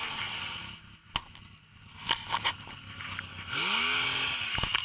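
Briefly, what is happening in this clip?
Yamaha snowmobile engine idling while snow is scraped and kicked away from the stuck sled.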